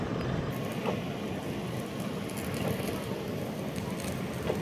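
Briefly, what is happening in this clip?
Sealcoat spray rig at work: a steady hiss and rumble as asphalt sealer is sprayed through a hose-fed wand, with the rig's pump running.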